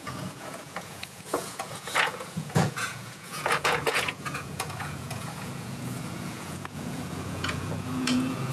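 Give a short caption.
Hands handling a 1/6 scale RC jeep model: scattered clicks and knocks of its plastic body and chassis parts, a few of them sharp.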